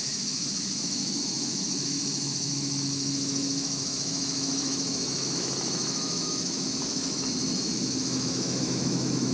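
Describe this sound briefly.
Tabby cat purring while being stroked.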